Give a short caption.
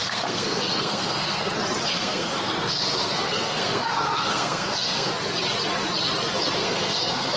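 Outdoor rural ambience: small birds chirping in short, repeated high notes over a steady hiss.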